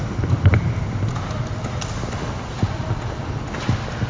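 A low steady hum with a few faint, scattered knocks.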